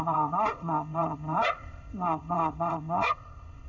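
Short reed goose call (a Tim Grounds call) blown in a laydown murmur: two runs of low, rapid, rolling chatter, with sharp high clucks that break upward, once about two-thirds of a second in, again near the middle, and once ending the second run. The clucks are thrown in at random to keep the feeding flock's excitement alive in the laydown call.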